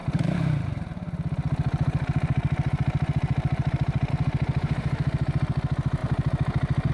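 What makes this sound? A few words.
motorcycle exhaust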